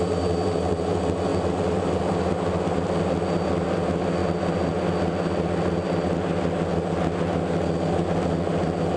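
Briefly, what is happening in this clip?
DJI Phantom quadcopter's electric motors and propellers running, heard close up from the camera mounted on the drone: a steady hum of several pitches.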